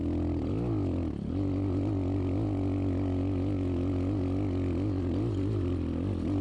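Motoland XT250 HS dirt bike's air-cooled single-cylinder four-stroke engine running at low revs, with a quick rise and fall in revs about half a second in, then steady, easing off slightly near the end.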